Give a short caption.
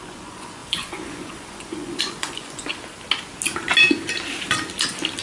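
Close-up eating sounds of catfish head pepper soup being eaten by hand: irregular wet chewing, lip smacks and mouth clicks.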